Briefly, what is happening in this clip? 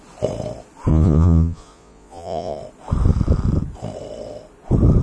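A person snoring.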